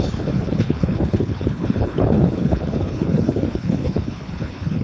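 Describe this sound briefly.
Union Pacific mixed freight train rolling through a grade crossing: a continuous rumble and clatter of passing cars. Gusts of wind buffet the microphone in irregular surges.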